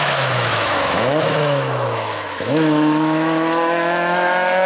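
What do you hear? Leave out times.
Rally cars at racing speed on a closed stage road, engines revving hard and rising and falling in pitch through gear changes and braking.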